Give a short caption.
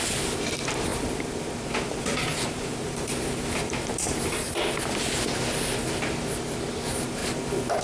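Several students writing notes with pens on paper: scattered faint scratches, taps and rustles over quiet room tone.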